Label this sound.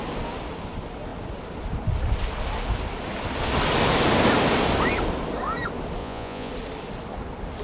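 ocean waves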